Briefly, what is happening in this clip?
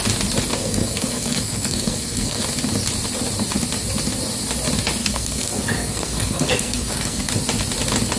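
Aluminium pressure cooker on a wood-burning stove hissing steadily as it vents steam through its weighted valve, a sign that it is up to pressure. Wood fire in the firebox crackling with short sharp snaps over the hiss.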